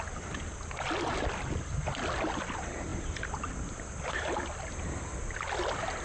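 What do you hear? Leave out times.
Footsteps wading through shallow, stony river water.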